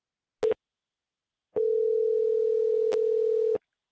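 Telephone line tones: a short beep, then one steady two-second tone of the same pitch, with a click partway through, as a phone call is being connected.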